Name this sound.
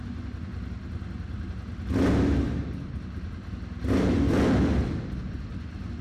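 motorcycle engine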